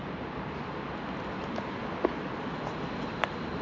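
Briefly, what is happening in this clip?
City street background of steady distant traffic noise.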